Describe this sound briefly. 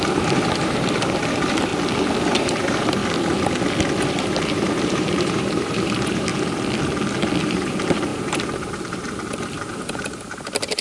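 Model freight train running along the track, heard through a camera riding on the train: a steady rolling rumble with light clicks from the wheels and rail joints. It eases off as the train slows.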